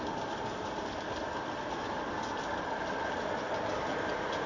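MTH model passenger train with a long string of Amfleet cars running on the layout: a steady rolling noise of many wheelsets on the track, with a faint hum from the locomotive motors, slowly getting a little louder.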